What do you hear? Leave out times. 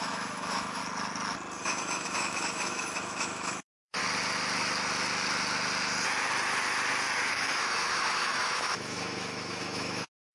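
Small high-speed power tools running against wood in several short clips.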